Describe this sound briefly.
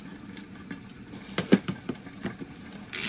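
Kitchen knife cutting through broccoli stems on a plastic cutting board: a few sharp knocks and cracks.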